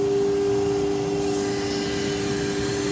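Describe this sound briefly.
CNC nesting router spindle running with a steady whine.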